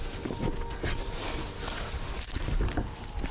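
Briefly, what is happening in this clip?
Rustling, rubbing and scattered knocks from an action camera being handled and moved, starting abruptly.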